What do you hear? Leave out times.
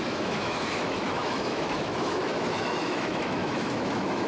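Freight train cars rolling past at close range, a steady rumble with the wheels clicking rhythmically over the rail joints.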